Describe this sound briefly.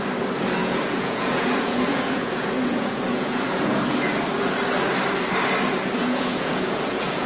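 Goldfinch nestlings (Iberian parva race) begging as the parent feeds them: a rapid, faint stream of very high, thin cheeps.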